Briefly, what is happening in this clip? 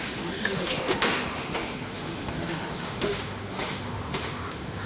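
Metal slotted spoon and ladle clinking against a steel soup pot and a bowl as meatballs and tripe are scooped out of the broth. The clinks and taps are scattered over steady background noise.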